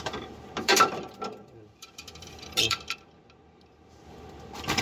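A few sharp metallic clanks and knocks from work on a bus's rear drum brake, the loudest about a second in, with others near three seconds and near the end.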